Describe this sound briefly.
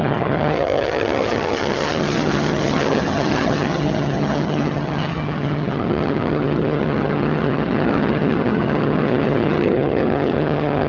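Loud, continuous jet noise from Blue Angels F/A-18 Super Hornets flying past.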